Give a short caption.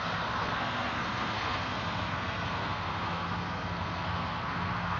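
Massey Ferguson 7278 combine harvester running steadily while harvesting wheat: a low engine drone under an even rush of noise from the cutting and threshing machinery.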